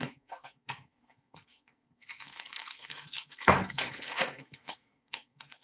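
Trading card pack's foil wrapper crinkling and tearing as it is ripped open, with cards rustling in the hands. A few short rustles come first, then a denser crinkle from about two seconds in lasting a couple of seconds, then more short rustles.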